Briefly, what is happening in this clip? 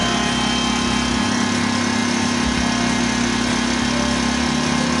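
Small stationary engine driving a coffee-bean grinding mill, running at a steady speed with an even drone while roasted beans are ground into powder.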